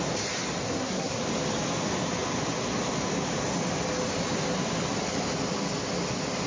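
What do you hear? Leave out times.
Screening plant machinery and its centrifugal dust extraction fan running with the extraction system on.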